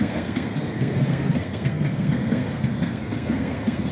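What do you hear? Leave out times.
Freight train of autorack cars rolling past, its wheels running on the rails in a steady, continuous low sound.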